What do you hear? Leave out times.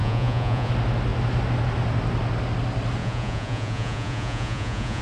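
Steady mechanical hum under an even hiss of noise, holding constant without any rise or fall in pitch.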